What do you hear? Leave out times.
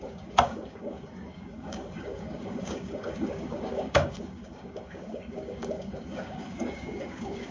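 Cleaver and knife working a large fish on a wooden chopping block: scattered sharp knocks of the blade on the block.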